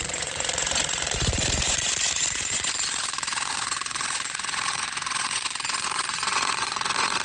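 Jackhammer running steadily, its rapid hammering breaking up the rock wall, with a brief deeper thudding about one and a half seconds in.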